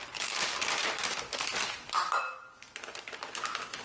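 Plastic bag of shredded mozzarella crinkling as the cheese is shaken out into a plastic measuring cup, a run of fine crackles. A little past two seconds comes one sharp clink with a short ring.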